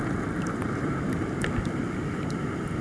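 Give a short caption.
Steady low rushing background noise, with a few faint high ticks scattered through it.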